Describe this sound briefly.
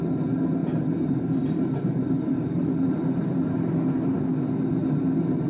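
Burner of a gas-bottle foundry furnace running steadily, a continuous rumble with a low hum in it.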